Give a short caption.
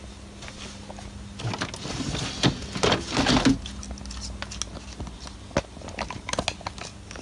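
Handling noise.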